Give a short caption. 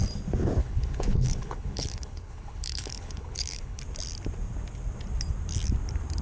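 Wind rumbling on the microphone, with scattered knocks and rustles from a spinning rod and reel being handled.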